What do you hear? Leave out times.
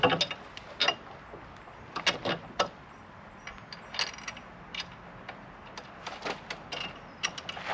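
Irregular clinks and knocks of metal hand tools and bolts being worked by hand.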